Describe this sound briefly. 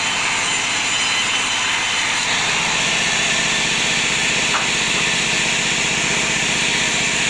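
Belt-driven bandsaw running steadily while its blade rips teak offcuts lengthwise into boards.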